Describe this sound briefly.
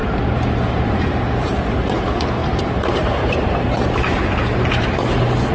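Tennis rally in a large stadium.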